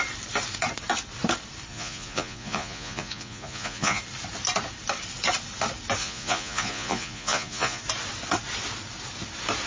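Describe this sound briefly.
Garlic sizzling in hot oil in a stainless steel pot.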